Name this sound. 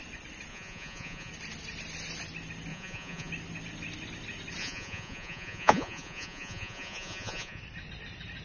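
insects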